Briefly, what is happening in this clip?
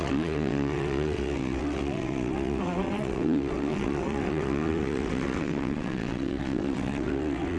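Dirt bike engine heard from the bike itself at racing pace, its pitch rising and falling over and over as the rider opens and closes the throttle through the track's turns and straights.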